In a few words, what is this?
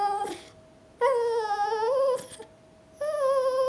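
dog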